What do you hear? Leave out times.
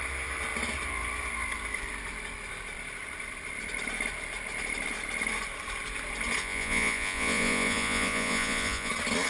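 Yamaha YZ125 two-stroke dirt bike engine running under way.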